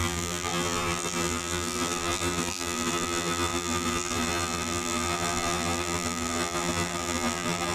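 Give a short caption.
A steady mechanical hum with a faint high whine and a low pulsing drone.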